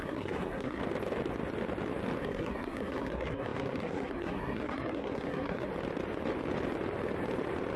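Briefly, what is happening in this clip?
Fireworks display: a dense, steady run of crackling and popping from aerial shells, with no single bang standing out.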